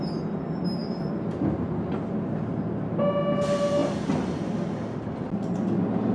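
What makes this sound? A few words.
train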